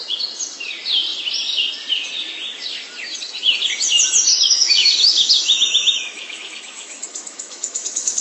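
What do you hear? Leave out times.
Birds chirping.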